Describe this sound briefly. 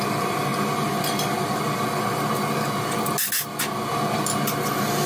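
A wood lathe and workshop machinery run with a steady hum.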